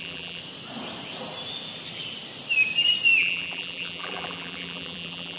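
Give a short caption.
Forest ambience of insects trilling steadily at a high pitch.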